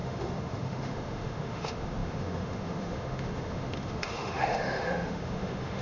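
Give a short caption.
A few faint clicks and scrapes of a spatula working scrambled eggs out of a stainless steel camp fry pan onto a plate, over a steady low hiss.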